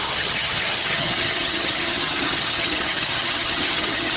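Kitchen tap running steadily into a stainless steel pot of callaloo leaves, with splashing as hands swish the leaves in the water. A brief splash or knock right at the start.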